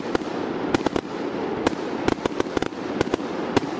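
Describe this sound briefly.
Aerial fireworks in a rapid barrage.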